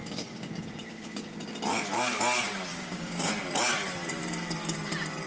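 A petrol remote-control car's small engine running at a steady idle, revved up twice, about two and four seconds in, its pitch rising and falling back each time.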